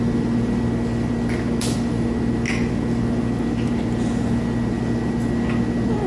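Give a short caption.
Chunky plastic building blocks clicking as they are pressed onto a stacked tower.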